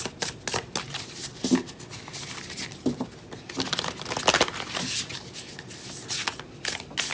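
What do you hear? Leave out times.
Deck of animal oracle cards being shuffled overhand by hand.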